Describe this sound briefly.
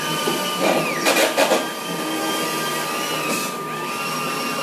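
Workshop assembly noise: a cordless drill running in short bursts as screws are driven, amid irregular knocks of timber and tools, over a steady high tone.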